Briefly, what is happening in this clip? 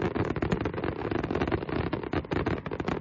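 Fireworks: many aerial shells launching and bursting in rapid succession, the bangs packed so close together that they run into one continuous barrage with crackle.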